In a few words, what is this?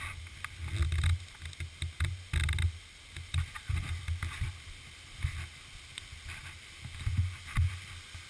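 waterfall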